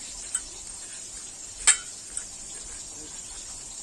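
Hands mixing rohu fish steaks with a turmeric and ginger-garlic marinade in a stainless steel bowl, with one sharp clink about two seconds in.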